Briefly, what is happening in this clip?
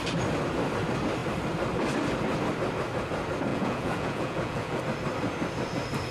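Tobu 800 series electric commuter train running between stations, heard from inside motor car MoHa 804-2: a steady rumble of wheels, traction motors and running gear.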